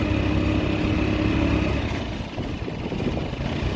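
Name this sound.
vehicle engine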